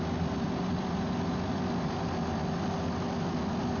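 Refrigeration condensing unit with a Copeland compressor running with a steady hum and a constant tone. It sounds not noisy and is pumping the system down, with heat already in the discharge pipe: a sign it is running the right way.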